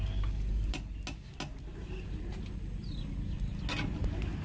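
Metal ladle clinking and scraping against a large iron kadai of frying oil, with a few sharp knocks about a second in and again near the end, over a low steady rumble.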